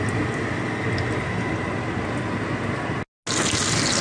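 Breaded pork cutlets shallow-frying in canola oil in a stainless steel pan: a steady, fairly soft sizzle with light crackles. About three seconds in it breaks off for a moment and comes back louder.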